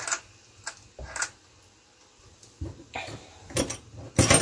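Metal hex drivers and small parts being handled and set down on a wooden workbench: a string of short clicks and knocks, closer together and loudest near the end.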